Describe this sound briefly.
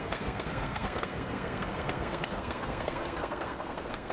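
Passenger train hauled by USATC S160 2-8-0 steam locomotives running past and away: a steady rumble and clatter of the carriages on the rails.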